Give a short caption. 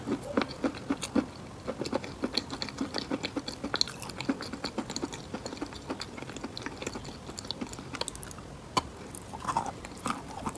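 Close-up chewing of a mouthful of wet chalk: a steady run of small, irregular crunches and crackles.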